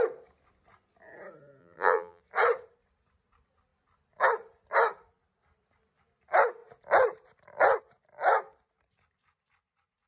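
Pet dog barking: about ten sharp barks, mostly in pairs about half a second apart, with a short whine between the first barks, stopping about eight and a half seconds in.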